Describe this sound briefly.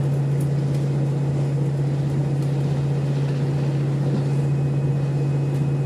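Inside a KiHa 40 diesel railcar running at a steady speed: the diesel engine's constant low drone under the running noise of the car.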